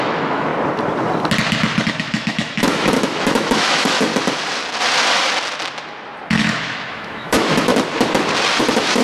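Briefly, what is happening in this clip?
Aerial fireworks display.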